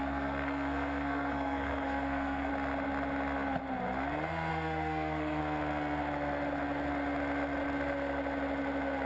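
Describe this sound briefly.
Kawasaki Ninja 650 parallel-twin engine under hard riding.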